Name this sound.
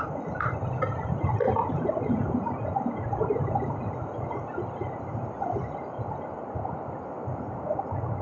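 shells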